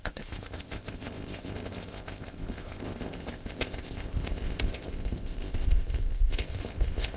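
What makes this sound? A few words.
bow shot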